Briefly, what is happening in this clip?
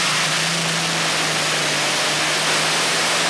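Modified pulling tractor Green Spirit VI's engine at full throttle, hauling the weight sled down the track on a full pull. It is loud and steady.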